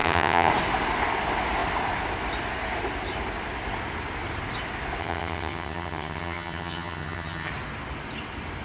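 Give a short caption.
Melbourne High Capacity Metro Train, an electric suburban train, passing close by and running off down the line.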